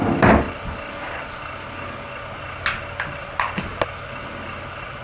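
Sharp clicks and knocks of a small knife working in a carved pumpkin's shell: one loud knock about half a second in, then a quick run of smaller clicks, and two more near the end.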